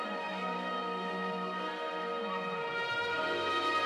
Südviertel, Essen, Deutschland - essen, philharmonie, alfred krupp concert hall, orchestra rehearsal
Im Alfred Krupp Saal der Philharmonie Essen. Der Klang einer Probe des Sinfonieorchesters Teil 1.
Inside the Alfred Krupp concert hall. The sound of a rehearsal of the symphonic orchestra.
Projekt - Stadtklang//: Hörorte - topographic field recordings and social ambiences